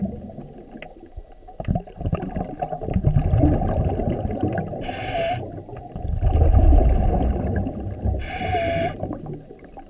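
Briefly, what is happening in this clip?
A diver breathing through a scuba regulator underwater.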